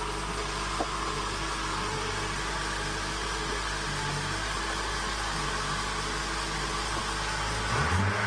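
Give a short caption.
Yamaha 115 hp outboard motor running at idle.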